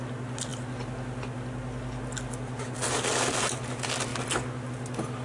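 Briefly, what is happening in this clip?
Close-miked chewing of a mouthful, with faint mouth clicks over a steady low hum.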